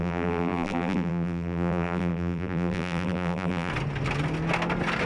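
Honda Civic VTi 1.6 rally car's four-cylinder DOHC VTEC engine heard from inside the cabin at speed, its revs dipping and climbing twice in the first few seconds, then holding steady. Gravel stones clatter and ping against the underbody and wheel arches throughout, thickest in the second half.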